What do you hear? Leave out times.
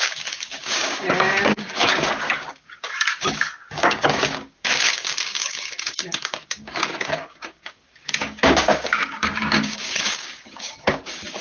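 Packaging being handled: plastic wrapping crinkling and cardboard rustling in several bursts with short pauses, with a few light knocks.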